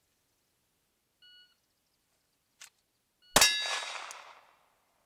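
Shot timer start beep, then about two seconds later a single shot from a Glock 19X 9mm pistol and the clang of a steel target ringing out and fading over about a second. The draw from concealment to the shot took 2.15 seconds.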